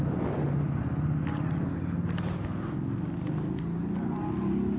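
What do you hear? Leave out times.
A motor vehicle engine running close by, its pitch wandering up and down, with scattered clicks and knocks from handling.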